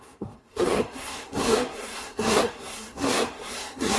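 Western hand saw cutting a scrap board in steady, even strokes, a little over one a second, starting about a second in. It is a freehand test cut with a freshly sharpened saw, left to track on its own to check for drift.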